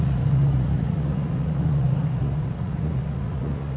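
A steady low mechanical hum, growing slowly quieter.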